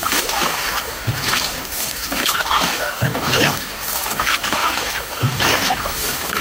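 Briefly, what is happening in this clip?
Small rowboat being rowed.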